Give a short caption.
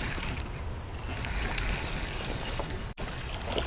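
Steady rush of wind on the microphone, with faint clicks from a spinning reel being cranked as a hooked walleye is reeled in.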